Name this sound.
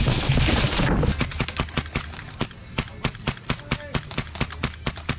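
airsoft gun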